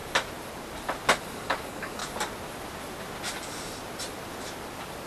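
Light footsteps and scattered clicks and taps of small items being handled, sparse and unevenly spaced, over a faint steady hiss.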